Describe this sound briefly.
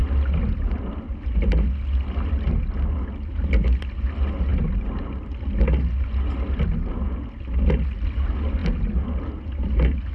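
Quadruple sculling shell under way.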